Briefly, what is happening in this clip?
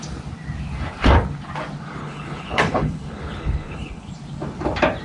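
The classic Mini's steel boot lid being unlatched, swung open and shut again. It gives a few sharp clunks and knocks.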